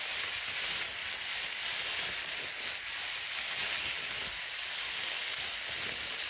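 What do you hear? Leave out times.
Thin plastic bag crinkled and rustled close to the microphone.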